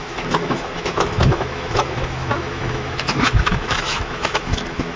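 Scattered small clicks and taps of a screwdriver and laptop parts being handled over the open laptop's motherboard, the sharpest about one and a half seconds in, over a faint low hum.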